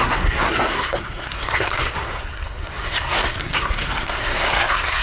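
Small waves washing over a pebble shore at the water's edge, with footsteps crunching on the pebbles every second or so.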